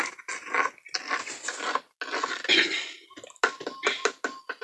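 A metal spoon stirring a frothy milk drink in a clay pot, scraping against the pot's sides in irregular strokes. It gives a few sharper clinks with a brief ring nearer the end.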